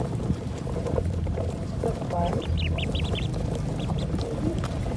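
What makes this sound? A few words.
duckling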